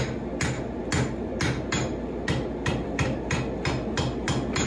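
Hand hammer striking a red-hot pattern-welded (Damascus) steel sword blade on an anvil, forging in the bevel. A steady run of sharp, ringing blows, about two a second at first, quickening to three or four a second in the second half.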